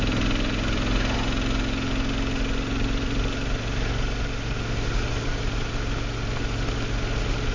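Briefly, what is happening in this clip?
Kawasaki VN1500 V-twin engine running at steady cruising speed from the rider's seat, with wind noise over the microphone.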